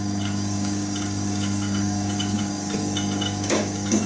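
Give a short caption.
Electric vacuum pump running steadily, a low hum with a fast, even ticking chatter, while the fusor is under power.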